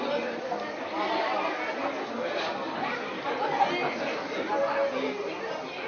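Overlapping chatter of many people inside a busy café, voices mixed together with no clear words, and a single brief knock a little past halfway.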